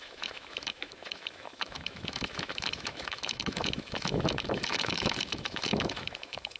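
Mountain bike clattering down a rocky track: a dense run of rattles and knocks as the tyres hit loose stones and the bike shakes, busiest about four to six seconds in.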